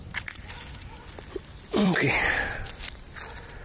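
Hand pruning shears snipping through a thornless blackberry cane: two sharp clicks close together about half a second in.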